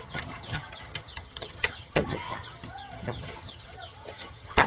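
Birds chirping, with a few sharp knocks of timber being handled on a wooden frame; the loudest knock comes about four and a half seconds in.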